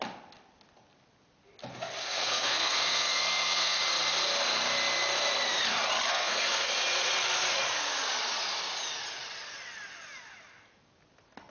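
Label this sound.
electric drill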